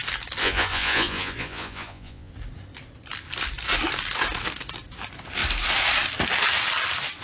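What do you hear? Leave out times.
Foil trading-card pack wrappers being torn open and crinkled by hand, in irregular bursts of crackling.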